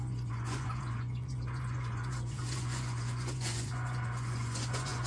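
Steady low hum with faint, irregular ticking over a soft background hiss.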